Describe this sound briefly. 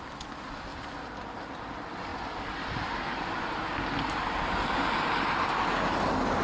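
A car passing along the street.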